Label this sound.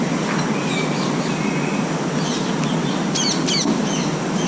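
birds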